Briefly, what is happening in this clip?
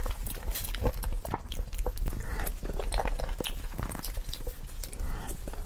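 Close-miked eating sounds: a spoon scooping cream cupcake and the wet chewing and smacking of the soft cream, broken by many small clicks and crunches.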